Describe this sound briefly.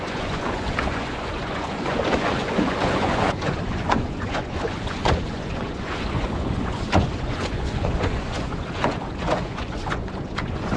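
Wind buffeting the microphone over a steady rush of choppy sea, with frequent sharp slaps and splashes of waves against a small boat's hull.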